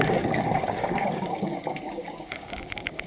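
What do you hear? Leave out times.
Scuba diver breathing through a regulator underwater.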